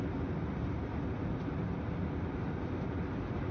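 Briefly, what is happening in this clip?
Steady low rush of jet engines and airflow heard inside an airliner's cabin while it climbs after takeoff.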